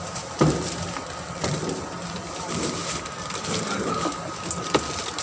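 Handling noise of plastic shopping bags and goods at a shop counter: rustling with scattered knocks and clicks, the sharpest knock about half a second in, over a faint steady high hum.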